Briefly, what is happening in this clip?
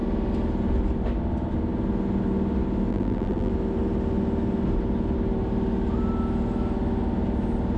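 Kubota mini excavator's diesel engine running steadily as the boom and bucket work a pine stump out of the ground.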